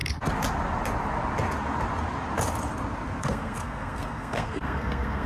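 Sharp slaps and thuds of trainers on paving, roughly once a second, as a parkour athlete runs, jumps and lands, over a steady outdoor background hiss and rumble.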